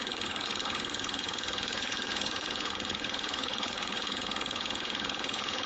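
Film projector running: a steady, rapid mechanical clatter.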